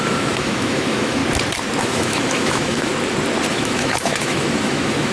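Steady hiss of rain or water, broken by a few sharp splashes or slaps about two seconds in and once about four seconds in.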